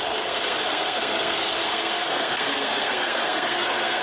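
Motorhome engine idling steadily, with one short clunk about two and a half seconds in.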